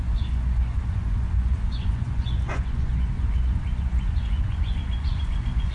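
A steady low background rumble with faint, short high chirps repeating every second or so. A single sharp click comes about two and a half seconds in, as steel pliers close a copper jump ring.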